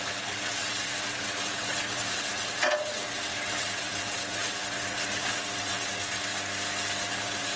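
XL-10B rotary vial filling, stoppering and capping machine running: a steady mechanical clatter over an even machine hum, with one sharper click about three seconds in.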